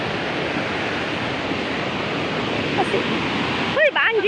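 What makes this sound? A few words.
river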